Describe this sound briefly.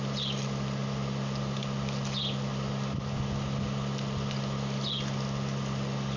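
Steady low hum of a running motor or engine.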